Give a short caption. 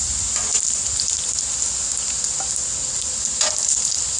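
Bacon frying on a hot flat-top steel griddle: a steady sizzle of rendering fat, broken by many small irregular pops and crackles as the grease spatters.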